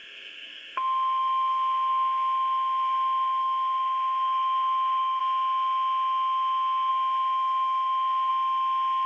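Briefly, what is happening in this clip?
NOAA Weather Radio emergency alert tones. First come three short buzzy data bursts (end-of-message codes).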